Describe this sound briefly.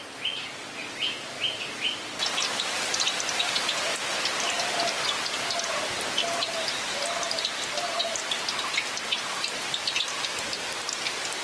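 Battered egg chops frying in hot oil.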